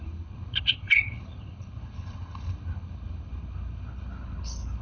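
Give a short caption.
Yellow-vented bulbul singing.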